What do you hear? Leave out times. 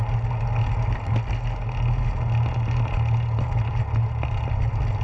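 Bicycle rolling fast along a wooden boardwalk, picked up by a handlebar-mounted GoPro Hero 4: a steady, loud, low rumble of tyres, handlebar vibration and wind, with a few faint ticks.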